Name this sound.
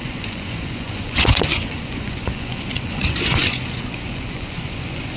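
water splash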